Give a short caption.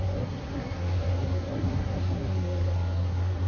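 A river cruise boat's engine running at a steady cruising pace: a constant low drone.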